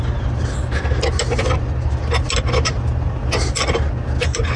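Irregular light metal clicks and taps of a box-end wrench being refitted and turned on a seized rear brake caliper piston from a 1982 Honda Goldwing, held in a bench vise, as the piston is worked out of its bore. A steady low hum runs underneath.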